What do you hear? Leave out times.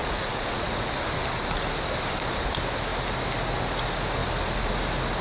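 Wood fire crackling under a camp grill grate, with occasional sharp clicks as metal tongs handle grilled bone-in meat, over a steady high-pitched insect trill.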